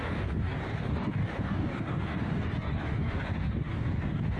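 Wind buffeting the microphone over the steady rush of a swollen, fast-flowing river in flood, its muddy water churning at the bank.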